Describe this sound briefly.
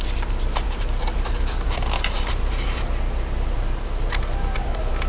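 Light clicks and creaks from handling the cracked plastic body shell of a 3DR Solo drone.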